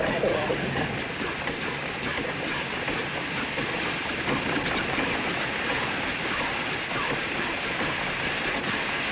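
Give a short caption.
A homemade mechanical gold-detector contraption running with a steady clattering, hissing noise.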